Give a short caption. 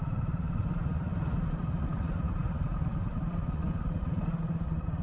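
Vehicle engine running at a steady speed while driving, a fast even throb with a constant low hum that holds the same pitch throughout.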